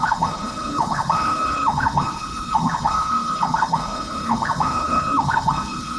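Stepper motors of a CNC-converted Warco WM18 milling machine driving the ballscrews through a pocketing program with no cutting. They make a steady whine that drops and climbs again at each stop and start of a move, repeating about every three quarters of a second.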